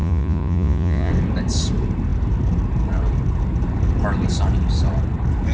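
Steady road noise inside a car cabin at highway speed: a constant low rumble of tyres and engine with a faint hiss over it.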